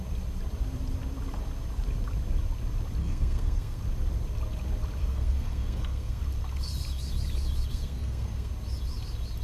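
Wind buffeting the microphone with a heavy low rumble, over water washing against shoreline rocks. A short, high-pitched rattle about six and a half seconds in, and a shorter one about eight and a half seconds in.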